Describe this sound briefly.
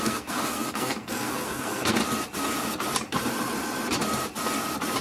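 Printer running a print job.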